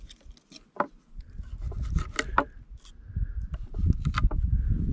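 Knife cutting a trout in half on a wooden cutting board: scattered clicks and knocks of the blade going through the fish and striking the board, over a low rumble.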